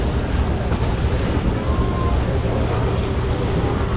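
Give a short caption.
Open canal tour boat's engine running steadily under way, with a constant hum, wind noise on the microphone and water washing along the hull.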